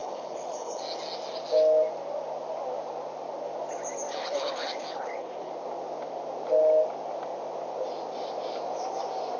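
Bush ambience from a wildlife camera microphone: a steady hiss with high bird chirps scattered through it, and two short, loud, steady-pitched notes about five seconds apart.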